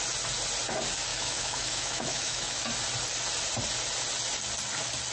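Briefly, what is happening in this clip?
Beef and pork belly sizzling on an electric griddle: a steady frying hiss, with a few short light clicks of tongs against the meat and griddle.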